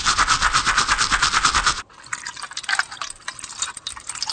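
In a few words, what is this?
toothbrush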